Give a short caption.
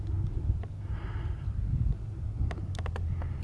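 Rumbling wind and handling noise on a handheld camera's microphone, with many small clicks and knocks.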